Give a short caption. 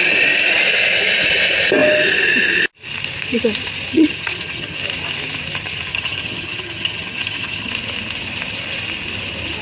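Potato sticks frying in oil in an aluminium kadai.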